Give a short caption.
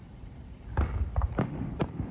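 Aerial fireworks shells bursting overhead.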